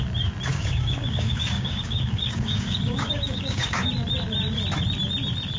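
A small bird chirping rapidly and steadily in high short notes, about five a second, over a low steady rumble. A few clicks come around the middle.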